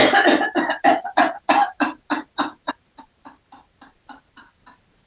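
A woman's forced laughter-yoga laugh, a quick 'ha-ha-ha' of about six pulses a second pushed out on one breath. It fades away over about three seconds as the air runs out.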